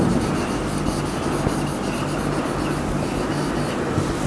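Marker pen writing on a whiteboard: a run of faint, short strokes as a word is written out.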